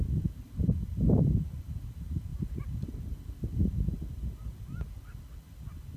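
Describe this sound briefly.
Low, uneven rumble of wind and handling noise on a handheld camera microphone.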